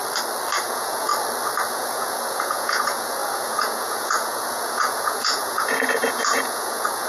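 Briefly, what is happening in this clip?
Dental floss snapping between teeth.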